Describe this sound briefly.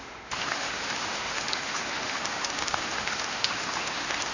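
Rain falling: a steady hiss dense with small ticks of drops.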